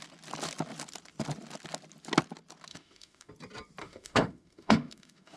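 Plastic bag of wood smoker pucks crinkling as it is handled, with sharp clicks and knocks as the pucks are stacked into an electric smoker's feed tube.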